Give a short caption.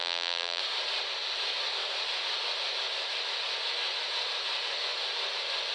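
Steady, unbroken hiss of static noise, loud and even throughout.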